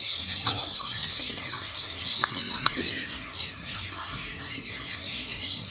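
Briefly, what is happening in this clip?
A crowded brood of white Pekin ducklings peeping without pause.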